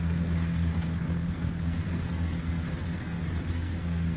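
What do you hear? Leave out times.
Small tracked rice combine harvester working a paddy: its diesel engine runs steadily under load while cutting and threshing rice, a continuous low drone.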